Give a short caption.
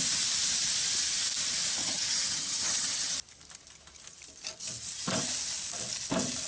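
Thick pork steaks sizzling on a charcoal grill grate, a loud steady hiss.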